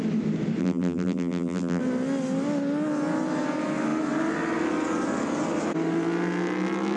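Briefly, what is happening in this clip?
Racing motorcycle engines running hard at high revs on track.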